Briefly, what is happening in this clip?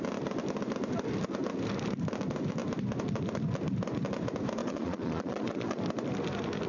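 Daytime fireworks going off in a dense, unbroken barrage of rapid bangs and crackles.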